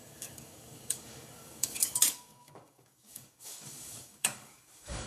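Gas stove burner hissing, then quieting about halfway through as the flame is turned right down. Several sharp metallic clicks and clinks come over it, and there is a dull thump near the end.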